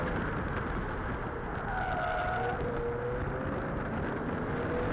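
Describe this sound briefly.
Onboard sound of a car lapping a race circuit, picked up by a small keychain camera's microphone: heavy wind and road noise over the engine at speed.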